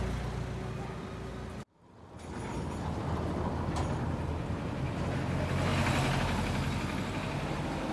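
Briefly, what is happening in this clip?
Roadside traffic noise.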